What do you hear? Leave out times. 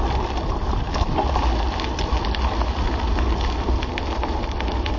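Steady wind rumble on a handlebar-mounted camera's microphone while riding a mountain bike over a dirt and gravel track. Tyre noise runs underneath, with scattered small ticks and rattles from the bike.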